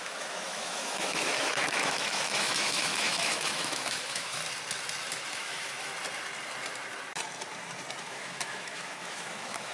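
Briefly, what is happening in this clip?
An OO gauge model train running on the layout's track, its wheels clicking irregularly over the rail joints.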